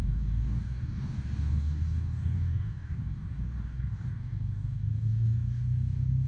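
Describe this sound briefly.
Low rumble of road traffic: car and motorcycle engines running close by at a shifting low pitch.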